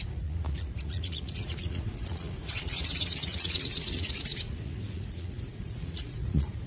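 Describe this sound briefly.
Male olive-backed sunbird singing.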